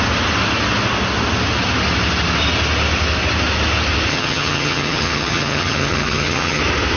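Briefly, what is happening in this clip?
City street traffic.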